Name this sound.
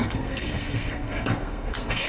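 refrigerator contents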